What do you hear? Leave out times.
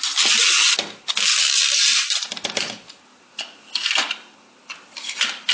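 Large plastic toy building bricks clicking, knocking and snapping together as they are handled and pressed onto each other, in irregular separate clicks.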